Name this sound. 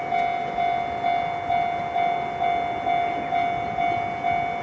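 crossing bell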